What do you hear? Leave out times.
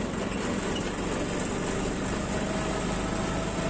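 Diesel engine of a John Deere tractor running steadily while driving on the road, heard from the driver's seat.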